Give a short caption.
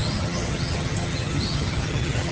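Outdoor ambience: a steady low rumble.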